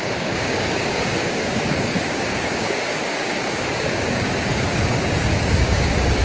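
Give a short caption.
Steady rushing noise of wind on the microphone outdoors.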